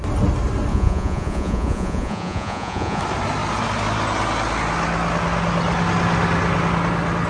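Truck diesel engine running, heard first from inside the cab of an International semi tractor being parked. About two seconds in, the sound cuts to an outside truck engine idling, with a steady hum coming in about halfway through.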